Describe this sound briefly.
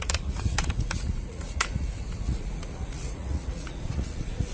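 Irregular plastic clicks and taps of fingers pressing on the keys and keyboard edges of a white ASUS netbook, over a low background rumble.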